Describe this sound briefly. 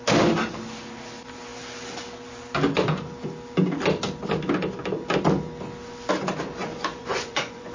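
Irregular clicks, knocks and rattles of plastic and sheet-metal parts being handled and fitted on an over-the-range microwave oven.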